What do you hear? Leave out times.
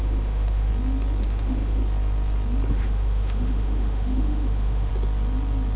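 Scattered computer mouse clicks and keyboard keystrokes, over a steady low electrical hum.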